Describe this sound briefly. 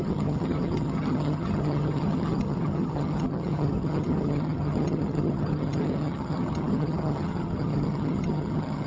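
Wind buffeting the microphone of a handlebar-mounted GoPro Hero 2 on a moving bicycle: a steady, loud, low rumble of rushing air with road noise under it.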